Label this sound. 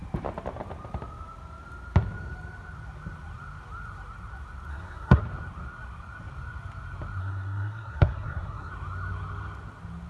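fireworks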